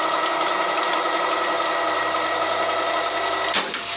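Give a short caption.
Gear-driven Wheeler-Rex 6590 pipe threading machine running with a steady whir and whine.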